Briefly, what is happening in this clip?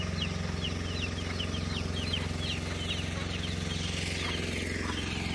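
A hand tractor's engine running steadily at an even speed.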